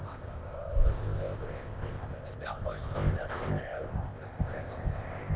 Mahnwache gegen die geplante Erweiterung bei Westfleisch in Hamm-Uentrop.
Nordrhein-Westfalen, Deutschland, 4 June, ~12:00